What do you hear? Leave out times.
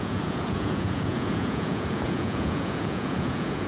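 Loud, steady rush of a river in flood, fast muddy water churning.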